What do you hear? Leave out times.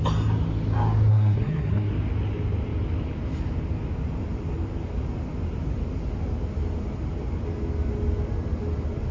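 Steady low rumble of a bus's engine and tyres heard from inside the cabin.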